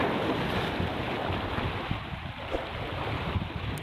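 Sea surf breaking and washing over shore rocks, a loud churning rush of water, with wind buffeting the microphone.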